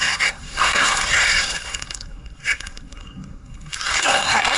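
Plastic wrap and cardboard crinkling and rustling as a new brake rotor is handled and set on top of the old one. There are two louder bursts, about a second in and again about four seconds in.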